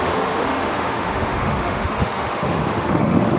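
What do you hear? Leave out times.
Steady rushing noise with a fluctuating low rumble: wind buffeting a handheld camcorder's microphone over street ambience.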